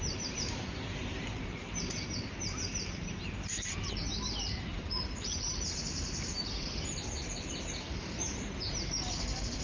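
Outdoor ambience: a steady low background rumble with repeated trains of rapid, high-pitched chirping throughout. About three seconds in comes a brief, sharp double noise, the loudest sound here.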